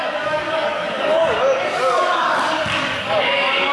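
Group of people talking and moving about on a sports hall floor, trainer soles squeaking in short wavy chirps, with a dull thump about three seconds in, all echoing in the large hall.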